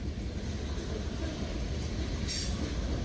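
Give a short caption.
Freight cars of a Norfolk Southern manifest train rolling past close by: a steady rumble of steel wheels on the rails.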